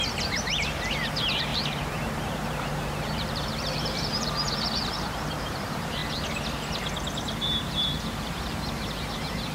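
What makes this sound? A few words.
bird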